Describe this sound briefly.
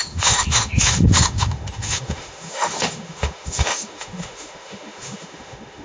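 Metal clicking and clinking as the perforated steel disc of an idiyappam press and a steel bowl are handled.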